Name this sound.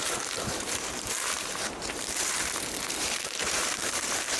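rustling leaves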